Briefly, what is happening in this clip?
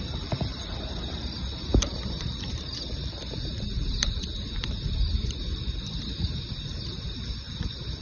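Steady high chorus of night insects chirring, with scattered sharp pops and crackles from wood burning in a campfire.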